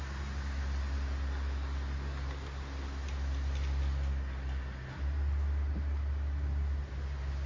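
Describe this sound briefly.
Wind rumbling on the microphone over a steady low hum of city-street background.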